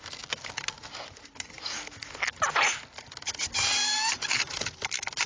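Makita cordless impact driver run in short bursts to drive the mounting screws home, the longest burst a brief whine about three and a half seconds in, with small clicks and rattles of the tool and parts between.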